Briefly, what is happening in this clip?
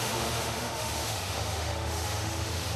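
Several compact demolition-derby cars' engines running at once, revving up and down in overlapping rises and falls over a deep rumble as the cars manoeuvre and ram each other.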